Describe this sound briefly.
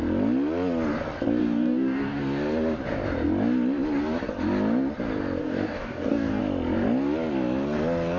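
KTM EXC 250 TPI two-stroke single-cylinder dirt bike engine under riding load.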